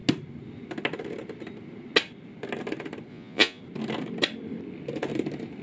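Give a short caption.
Small neodymium magnet balls clicking and clacking as they snap together and are pried apart, in quick irregular ticks. A few times a plastic card scrapes and rubs across the layers of balls.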